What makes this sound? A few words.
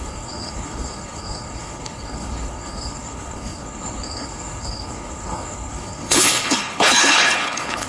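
air rifle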